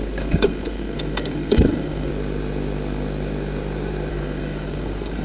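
Steady electrical hum from the bird-box camera's microphone, broken by a few sharp taps and knocks as a small tit lands and moves about on the feeder box. The loudest tap comes about two seconds in, and a short cluster comes near the end as the bird arrives at the seed tray.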